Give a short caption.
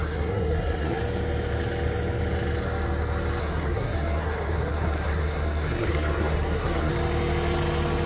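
Bobcat S70 skid steer's three-cylinder Kubota diesel running steadily at idle.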